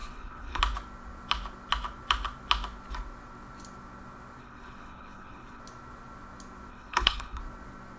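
Computer keyboard keys and mouse buttons clicking: about nine sharp clicks scattered over the first three seconds, a few faint ones in the middle and a short cluster near the end, over a faint steady hum.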